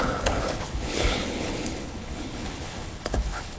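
A few faint computer keyboard clicks, some in quick pairs, spread over a few seconds against quiet room tone.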